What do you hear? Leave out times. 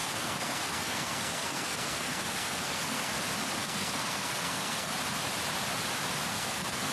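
Waterfall: water falling and splashing onto rocks close by, a loud, steady, unbroken rush.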